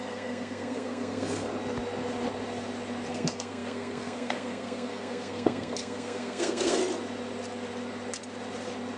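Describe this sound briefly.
AC TIG welding arc buzzing steadily with a crackling hiss while silicon bronze filler wire is fed into a crack repair on a cast-iron casting.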